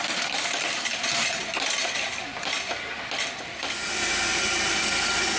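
Wooden railway level-crossing gates and their operating gear clattering as the gates are swung shut, with irregular clicks and knocks. About three and a half seconds in this gives way to a louder, steady hiss with a low hum.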